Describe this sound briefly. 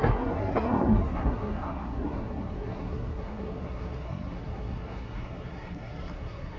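Steady outdoor street background noise.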